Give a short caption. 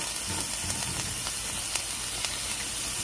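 Diced onion and garlic sizzling in hot oil in a frying pan: a steady hiss with small scattered crackles.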